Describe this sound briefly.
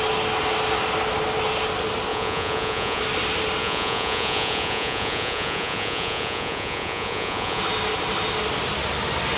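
Airbus A380's four turbofan jet engines running as the airliner rolls on the runway.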